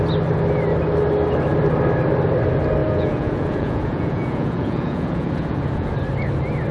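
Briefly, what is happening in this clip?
Diesel locomotives hauling a freight train approach with a steady, loud engine drone. A few short high chirps sound over it.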